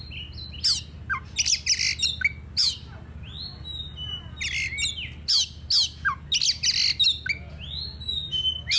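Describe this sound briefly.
Oriental magpie-robin giving a rapid run of harsh, scolding notes mixed with short whistled slurs.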